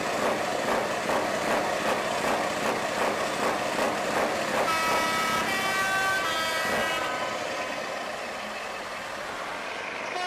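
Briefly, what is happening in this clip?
Heavy trucks with open, straight-piped V8 exhausts driving slowly past, their engines running loud with a deep throb. They sound their air horns.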